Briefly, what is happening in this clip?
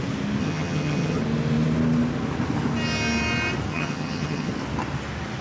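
Road traffic and motorcycles running alongside a passenger train as it pulls away, with engine notes rising and falling as vehicles pass.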